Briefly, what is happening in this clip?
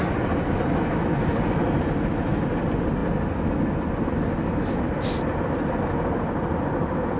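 Freight train cars rolling away on the rails: a steady clattering rumble of steel wheels that slowly fades as the last cars recede, with a few brief high-pitched squeaks.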